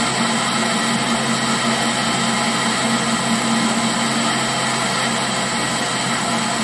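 Metal lathe running under power, turning a steel bar with a carbide tool cutting it: a steady machine whine with a constant hum underneath, unchanged throughout.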